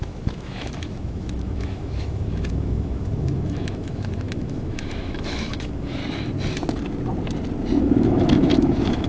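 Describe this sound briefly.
Felt-tip marker scratching in short strokes on a whiteboard as figures are drawn, over a low rustling.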